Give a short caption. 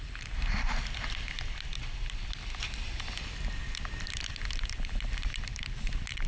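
Gale-force wind buffeting the action-camera microphone as a steady low rumble.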